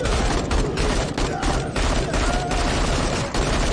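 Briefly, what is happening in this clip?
Sustained fully automatic fire from an AK-style assault rifle. It breaks out suddenly and keeps going as one long unbroken stream of rapid shots.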